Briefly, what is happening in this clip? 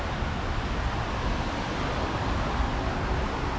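Steady street traffic noise.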